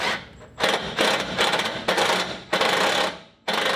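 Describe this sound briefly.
Cordless impact driver hammering in several short bursts.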